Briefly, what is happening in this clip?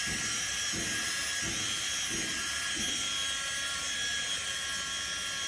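Electric rotary polisher running with a steady high-pitched whine as its foam pad buffs a car's paintwork.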